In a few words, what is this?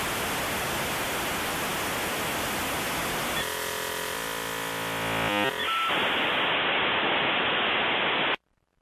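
static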